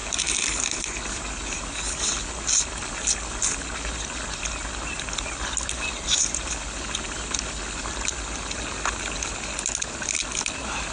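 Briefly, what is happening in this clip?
Cooked brown crab shell and claw cracking and crunching as they are bitten and chewed, with irregular sharp cracks.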